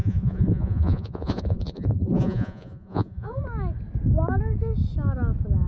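Knocks and rumbling handling noise from a phone carried by someone on the move, then a boy's voice calling out in the second half.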